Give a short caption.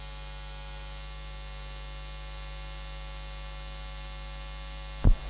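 Steady electrical mains hum with many evenly spaced overtones.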